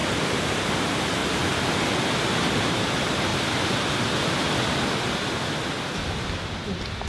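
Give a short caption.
Athabasca Falls: a steady, loud rush of white water pouring into a rock gorge.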